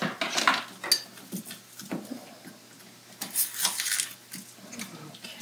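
A table knife cutting pieces off a stick of butter on a plate: a series of short clinks and scrapes of the knife against the plate, with a longer scraping stretch about three seconds in and another near the end.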